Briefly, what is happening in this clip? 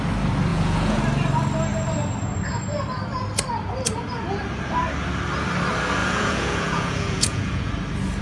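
Indistinct background voices over a steady low rumble of traffic, with a few sharp clicks of a pocket lighter being struck.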